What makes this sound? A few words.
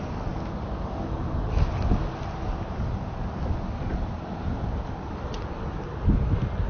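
wind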